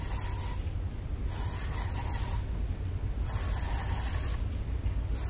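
Spinning reel cranked in short spells, about a second of whirring at a time, four times, as a hooked fish is reeled in. Under it run a steady high chirr of night insects and a constant low hum.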